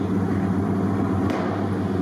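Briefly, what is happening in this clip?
A steady low mechanical hum with a few light metal clinks from cooking utensils.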